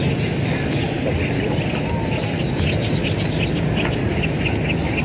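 Small birds chirping faintly and repeatedly over a steady low outdoor background rumble.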